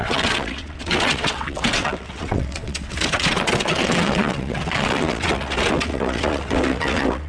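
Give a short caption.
A Yanmar mini excavator's diesel engine running steadily.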